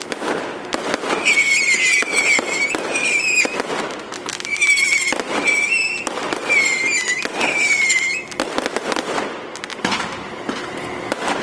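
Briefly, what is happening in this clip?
Fireworks display going off in a continuous barrage of sharp bangs and crackles.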